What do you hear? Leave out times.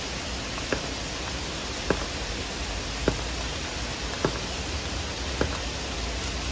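Heavy rain falling steadily.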